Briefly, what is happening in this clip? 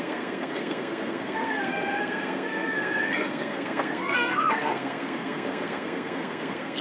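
Steady cabin noise of a Boeing 767-300 airliner on its landing approach, engines and airflow heard from a window seat.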